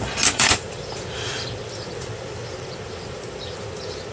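A quick cluster of three or four sharp clicks and taps about half a second in, from craft tools being handled and set down on a tabletop. After that there is only faint steady room noise.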